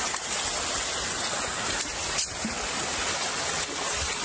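Steady rushing wind buffeting a phone's microphone, mixed with the wash of surf.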